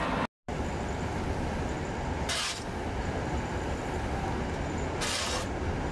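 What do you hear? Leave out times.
Continuous carbonization furnace machinery running with a steady mechanical drone and a few held tones.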